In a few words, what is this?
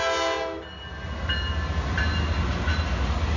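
freight train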